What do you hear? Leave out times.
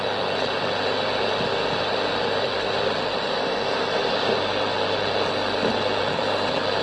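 Steady shortwave static hissing from the speaker of a Sony CFM-155S radio cassette recorder tuned to its SW2 shortwave band.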